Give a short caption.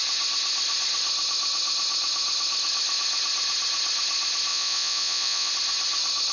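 Belt grinder running steadily with a 120-grit belt while a 6.5 mm twist drill bit, spun by a cordless drill, is ground against the belt's sharp edge to form a 4 mm pilot for a counterbore step drill. It makes a loud, even machine sound with several fixed tones.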